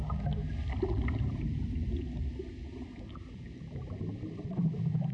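Low, rumbling underwater water noise with gurgling, dipping a little in loudness midway.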